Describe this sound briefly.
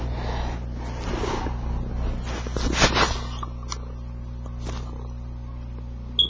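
Domestic cat purring steadily, right against the microphone.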